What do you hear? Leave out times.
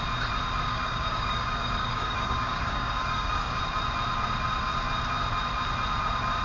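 HO scale model diesel locomotive running slowly, a steady low rumble with a high, even whine over it.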